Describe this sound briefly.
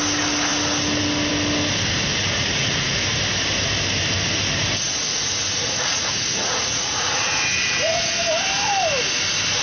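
Loud steady machinery noise of an aluminium casting machine in a foundry.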